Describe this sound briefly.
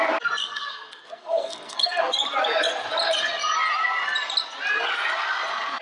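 Live high-school basketball game sound in a gym.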